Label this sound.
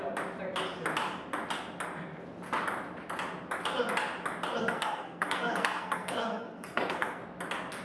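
table tennis ball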